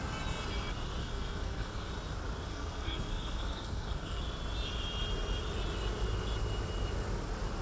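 Steady rumble of a city traffic jam: car engines idling and creeping along in a queue, with a few faint higher tones over it.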